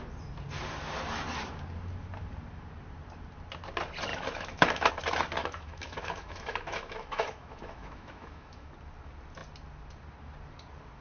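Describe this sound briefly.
Irregular clicks, knocks and rattles of computer parts and cables being handled, over a steady low hum.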